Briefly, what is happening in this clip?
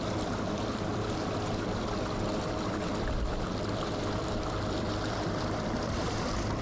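Kayak running at speed under a Newport NK300 electric outboard near full power: a steady rush of water along the hull and wind on the microphone, with a faint steady motor whine.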